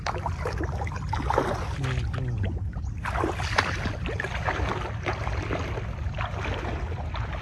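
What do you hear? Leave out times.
Water splashing and sloshing as a person wades through shallow water.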